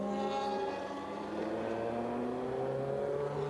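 Racing prototype's engine heard from inside the cockpit, running steadily at moderate revs, its pitch rising and falling gently as the driver eases on and off the throttle at safety-car pace.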